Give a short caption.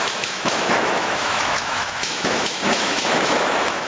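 Several paintball markers firing rapid, overlapping strings of shots in an indoor hall, making a dense, continuous crackle of pops with short surges.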